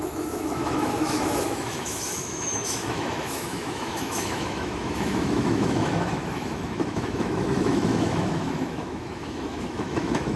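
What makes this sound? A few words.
passing train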